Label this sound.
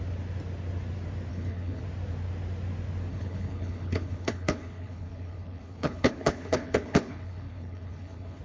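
tap-down tool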